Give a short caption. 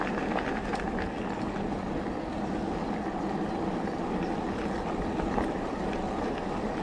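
Electric mountain bike rolling along a forest path: steady tyre and riding noise.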